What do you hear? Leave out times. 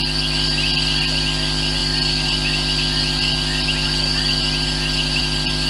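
Steady night chorus of insects trilling continuously, with a steady low hum underneath.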